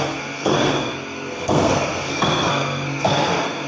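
Hand tool striking a plastered wall, about five sharp blows a little under a second apart, each with a brief ringing tail: the wall surface being chipped by hand, without a power tool.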